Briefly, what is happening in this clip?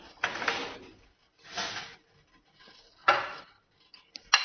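Spoon clinking and scraping against a glass jar and a kadai as ghee is spooned into the pan: a string of short, irregular clinks and scrapes with quiet gaps between.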